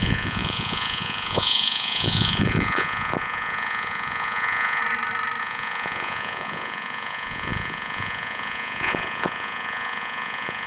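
Small electric water pump motor running steadily with a hum and whine, while the pump is being primed and the water has not yet come up. A few sharp clicks and knocks come from the pipe fittings being handled, with two close together near the end.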